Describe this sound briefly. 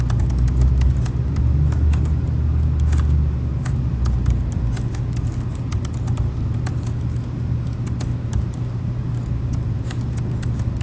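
Typing on a laptop keyboard: a steady, irregular patter of key clicks over a steady low hum.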